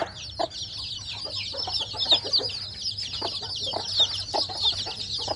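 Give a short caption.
A brood of week-old chicks peeping constantly in high, rapid chirps, with a mother hen clucking among them.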